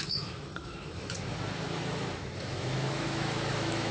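A few light clicks and rustles from hands handling a plastic drone controller with a copper plate taped to it, over a steady low hum.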